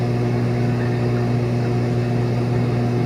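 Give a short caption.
Steady low electrical hum with a few higher overtones over a faint hiss: a small reef aquarium's pump running.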